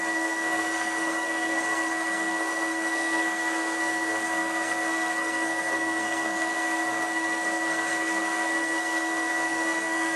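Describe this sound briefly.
Laser cutter's fume extraction filter unit running, really loud: a steady, even rushing blower noise with a high whine and a lower hum held constant throughout.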